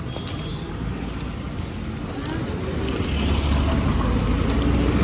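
Road traffic rumble, growing louder from about three seconds in, with faint crackles of plastic strapping being handled and knotted.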